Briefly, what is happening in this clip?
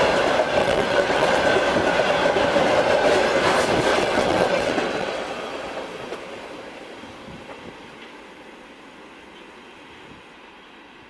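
Freight train of open gondola wagons rolling past close by, its wheels running loud and steady on the rails.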